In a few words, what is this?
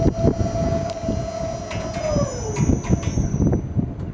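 winch motor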